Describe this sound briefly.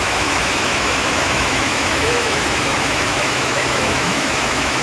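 Steady, even rush of water from a waterfall.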